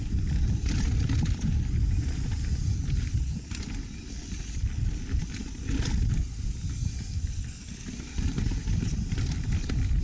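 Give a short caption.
Mountain bike (Pivot Firebird 29) rolling fast down a dirt trail: a constant low rumble of wind buffeting the chest-mounted action camera's microphone, with tyres on dirt and the bike rattling over roots and rocks.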